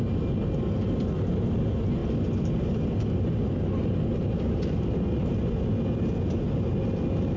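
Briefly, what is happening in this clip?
Cabin noise inside a McDonnell Douglas MD-11 airliner rolling out and taxiing after landing: a loud, steady rumble of engines and rolling wheels with a faint steady whine above it.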